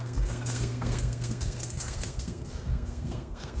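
Light, irregular patter and clicking of a pet skunk's claws on a hard laminate floor, mixed with a person's flip-flop footsteps, over a faint steady low hum.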